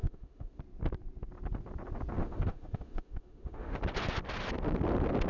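Wind buffeting the microphone on an open boat deck, with irregular thumps. The rush grows denser and stronger about three and a half seconds in.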